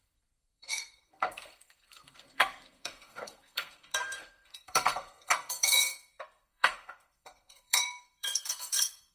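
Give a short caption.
Dishes and cutlery being handled while washing up: irregular clinks and clatters of crockery and silverware knocking together, in bunches with short pauses between.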